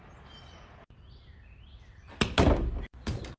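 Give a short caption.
Kicks and punches landing on a freestanding man-shaped rubber punching dummy.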